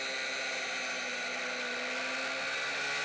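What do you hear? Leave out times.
Onboard sound of a MiniGP racing minibike's engine running hard, its pitch dipping briefly and climbing again several times through the lap.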